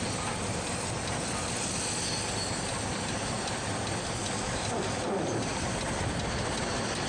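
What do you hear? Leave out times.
A steam road engine running, with steam hissing.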